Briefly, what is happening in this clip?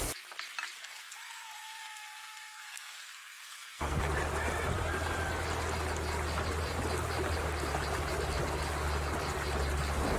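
Shallow stream rushing and gurgling over rocks, a steady wash of water noise, with a few short bird chirps in the quieter stretches.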